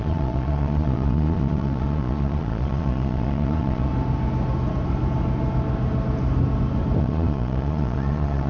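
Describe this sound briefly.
Large car ferry's diesel machinery running, heard on its open deck: a steady low hum with several steady tones above it.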